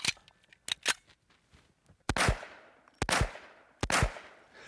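Three shots from a Magnum Research Desert Eagle .50 Action Express pistol, a little under a second apart, each trailing off in a short echo. A few light clicks come before the first shot.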